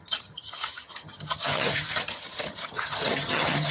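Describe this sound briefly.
Plastic sheeting crinkling and blue painter's tape being peeled and torn off a car's interior panels and glass, in several stretches.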